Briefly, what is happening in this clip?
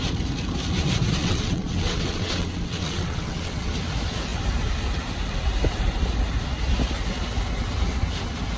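Heavy rain and strong wind beating on a car driving through a severe thunderstorm, heard from inside the cabin: a loud, steady rushing over a deep rumble.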